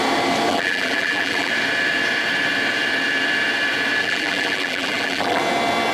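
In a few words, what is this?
workshop hum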